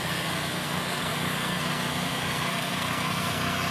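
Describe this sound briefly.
Boat engine running steadily at low, even revs, with a constant low drone.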